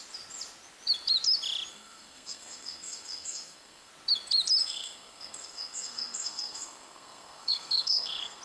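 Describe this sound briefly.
A small songbird singing faintly.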